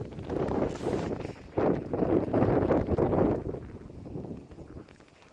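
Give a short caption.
Golden retriever rolling and wriggling on its back on a rough concrete lane.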